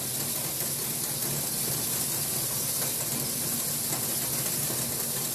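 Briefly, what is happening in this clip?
Sweed PCR1034 scrap prechopper running steadily while chopping scrap shotgun shells: a continuous low machine hum under a dense rattle of material being cut.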